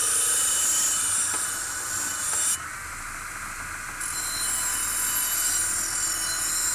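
Bench-grinder wire wheel scrubbing oxide off a high-carbon steel knife blade back to bare steel: a loud, harsh metallic hiss. It eases for a little over a second about three seconds in, as the blade comes off the wheel, then resumes.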